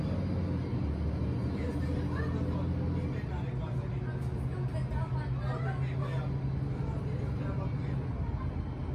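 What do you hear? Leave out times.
Inside an Otokar Kent C18 articulated city bus under way: steady engine drone and road noise.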